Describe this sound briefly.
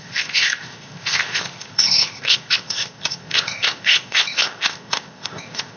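Metal spoon scraping the seeds and stringy pulp out of the seed cavity of a peeled butternut squash half: a faint, irregular run of short scrapes and clicks, a few with a light metallic ring.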